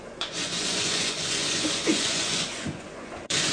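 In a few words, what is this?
RC toy car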